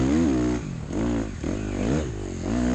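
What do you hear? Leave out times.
KTM motocross bike's engine heard from on board, revving hard with its pitch rising and falling over and over as the rider accelerates, shifts and eases off, with a few short throttle-off dips.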